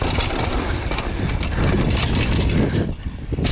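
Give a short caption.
Mountain bike riding fast down a dirt trail: knobby tyres rolling and skidding over dirt, with the frame, chain and suspension rattling. A few brief lulls break the noise.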